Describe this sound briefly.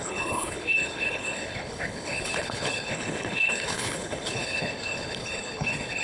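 A dog digging at the dirt of a burrow.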